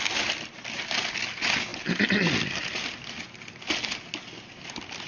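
Packing paper and cardboard box flaps rustling and crinkling as they are pulled back by hand, with many small crackles.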